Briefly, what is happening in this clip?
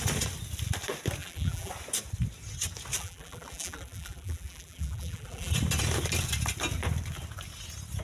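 A long iron pole being jabbed and scraped into a volcanic-sand cliff, with loose sand and small stones trickling and clicking down the face in many small ticks.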